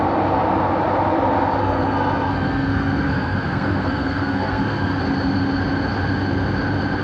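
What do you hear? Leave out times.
Bombardier Innovia ART 200 linear-induction metro car running at speed, heard from inside the car: a steady hum of several tones over wheel and track rumble.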